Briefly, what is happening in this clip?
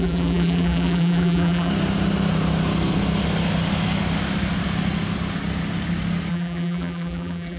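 A motor vehicle's engine passing by.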